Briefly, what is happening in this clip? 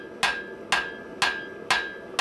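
Hand hammer blows forging hot iron on an anvil, each strike ringing.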